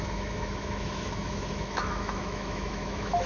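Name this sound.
machine hum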